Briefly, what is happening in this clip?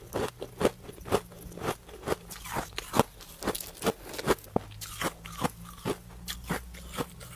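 Crushed ice being chewed close to the microphone.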